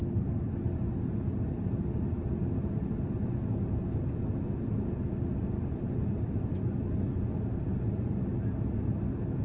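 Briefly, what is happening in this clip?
Steady low roar of jet engines and rushing air heard inside an airliner's passenger cabin, with a faint steady hum running through it.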